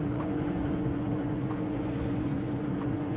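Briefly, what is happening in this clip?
JIB 21106 drum sander and its chip extractor running steadily, with faint regular ticks under the steady hum, as a plywood sheet feeds through on the conveyor.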